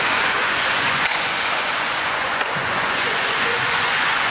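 Ice hockey game ambience in an arena: a steady hiss of play and crowd noise, with a sharp click about a second in and a fainter one near the middle.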